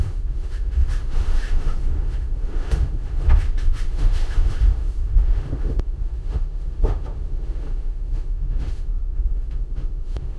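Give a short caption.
The car ferry's steady low rumble, with knocks, thumps and rustling as folding mattresses are dragged and dropped onto the tatami floor and a sheet is shaken out over them.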